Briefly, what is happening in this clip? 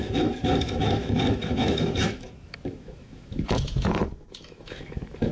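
Scrap plywood boards being handled, wood scraping on wood.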